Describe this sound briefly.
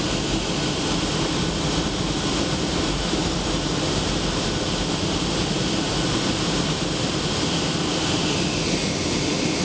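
Steady cabin roar of a Boeing 757 in flight, with the jet engine and the rushing airflow heard from a seat beside the wing.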